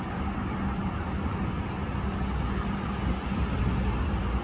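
Steady engine rumble and traffic noise with a low hum running through it, from road vehicles and a diesel-hauled passenger train.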